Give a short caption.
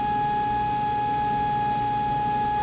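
A steady high-pitched whine with fainter higher overtones, holding one pitch without rising or falling.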